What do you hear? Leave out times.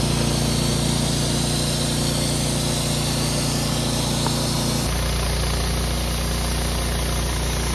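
Wood-Mizer LT15 portable bandsaw mill running, its engine humming steadily while the band blade cuts through a log with a hissing sawing noise. The sound changes abruptly several times, louder in some stretches and quieter in others.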